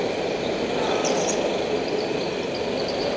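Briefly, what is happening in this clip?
Go-kart engine running continuously, heard from on board, its pitch rising and falling with throttle through the corners and straights.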